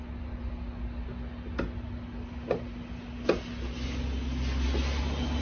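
A screwdriver driving screws into an electric guitar's control plate, with a few short clicks and taps of metal on metal and wood. A steady low hum runs underneath.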